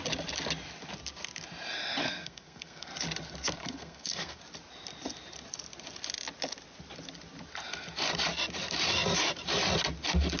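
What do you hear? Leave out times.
Handling noise.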